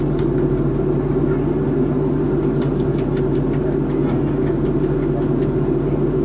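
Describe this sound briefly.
Steady low hum of a running vehicle engine, with a few faint ticks and clicks over it.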